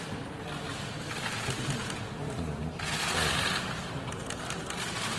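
Press camera shutters clicking in rapid bursts, over a low murmur of voices.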